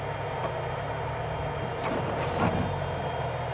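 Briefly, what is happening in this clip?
Off-road 4x4's engine running at low revs as it crawls over boulders, its note rising and falling a little.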